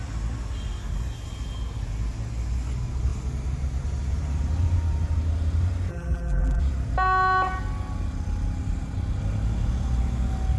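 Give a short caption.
Short blasts of a Dutch police car's two-tone siren.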